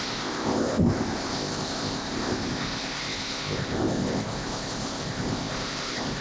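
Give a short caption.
Steam hissing steadily in the cab of NZR KA class 4-8-4 steam locomotive KA 942, an oil-fired engine.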